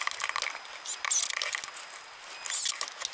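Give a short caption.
Plastic housing of a Makita UC3541A electric chainsaw and its power cable being handled.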